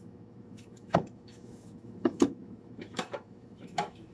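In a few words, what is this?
kitchen knife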